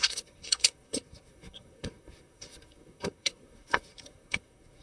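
Hands rummaging among small loose items on the floor and console of a pickup truck's cab: an irregular string of sharp clicks, knocks and short scrapes, busiest in the first second.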